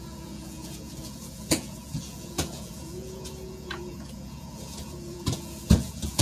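About half a dozen light clicks and taps from a makeup brush and small concealer bottle being handled, the loudest a few close together about five and a half seconds in, over a steady low room hum.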